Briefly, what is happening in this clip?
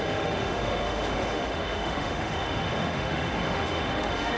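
Direct Rail Services Class 57 diesel locomotives passing close by, their EMD two-stroke V12 engines running with wheel-on-rail rumble, steady and loud, with a few thin high whining tones over it.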